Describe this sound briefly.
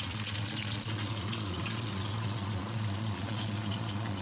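Flour-dusted flatfish fillets frying in hot oil in a skillet.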